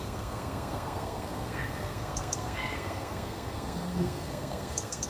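European robin calling in short, high ticks, two or three in quick succession, repeated three times. It is the nervous call of a robin disturbed by a person nearby, which the recordist takes as a sign of fledglings close by.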